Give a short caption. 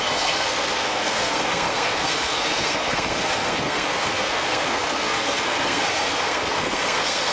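Class 26 (Sulzer six-cylinder) and Class 37 (English Electric V12) diesel locomotives working hard together as a double-header, their engines thrashing under power as the train pulls away, heard close up from a window behind the locomotive.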